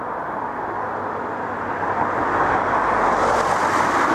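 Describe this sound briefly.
Street noise with road vehicles driving past.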